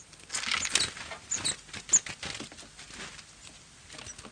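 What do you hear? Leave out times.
Small songbirds (tits) scratching, hopping and pecking at peanuts, a faint patter of little clicks and scratches.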